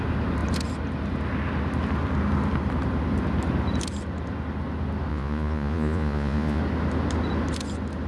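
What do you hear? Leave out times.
Diesel locomotives on an approaching train, which look like GE Dash 9s, running with a steady low engine rumble, with a couple of brief clicks.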